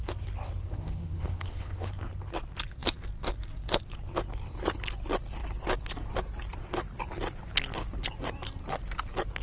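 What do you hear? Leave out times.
Close-mouthed chewing of a mouthful of pork biryani.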